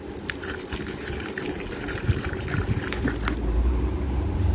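Water poured from a large plastic bottle into a small dish on the ground, gurgling and splashing for about three seconds. A vehicle's low rumble builds near the end.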